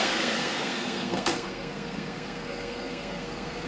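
Philips XXL air fryer basket drawer pushed shut, latching with a single sharp clack about one and a half seconds in, over a steady whirring hum.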